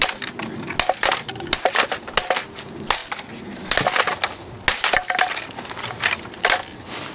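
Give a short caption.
Mallet blows smashing a plastic Nerf Elite Rapidstrike blaster on a wooden board: many sharp knocks and cracks in irregular clusters as pieces break off.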